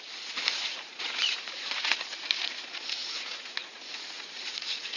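Heavy 300D tent canvas rustling and flapping in irregular bursts as a tent pole is worked up under it, with a few sharp ticks among the rustling.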